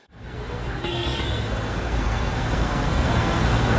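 Steady city street traffic noise, a low rumble of vehicles that comes in suddenly just after the start, with a brief faint high tone about a second in.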